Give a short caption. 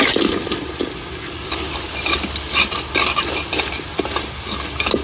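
Metal spatula scraping and clanking against a steel wok while stirring chili paste and chicken feet frying in it, with a faint sizzle between strokes.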